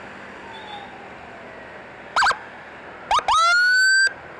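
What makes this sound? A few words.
siren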